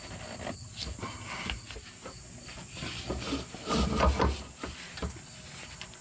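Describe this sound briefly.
Scattered rubbing, creaks and short knocks as a gloved hand turns a rubber SumoSprings suspension spring, threading it by hand onto its bolt in the van's frame.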